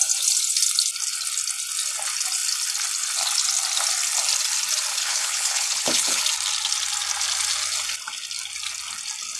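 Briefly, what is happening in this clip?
Marinated chicken pieces sizzling in a pan of hot oil.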